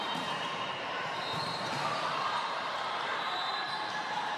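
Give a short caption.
Indoor volleyball rally in an echoing gym: the ball being hit and shoes squeaking on the hardwood court, over the voices of players and spectators.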